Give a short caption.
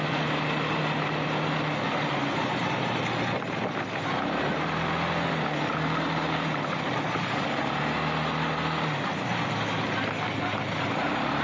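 Quad bike (ATV) engine running on the move, its note rising and falling several times as the throttle opens and closes.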